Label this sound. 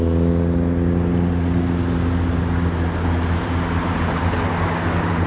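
car exhaust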